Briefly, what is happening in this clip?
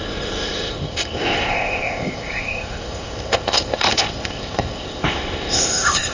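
Birds chirping in the background, with a few sharp clicks and taps.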